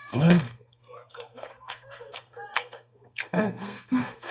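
Crisp, wet crunching and chewing of a bitten-off piece of raw cucumber: a run of sharp little crunches. A brief vocal sound comes shortly after the start and another near the end.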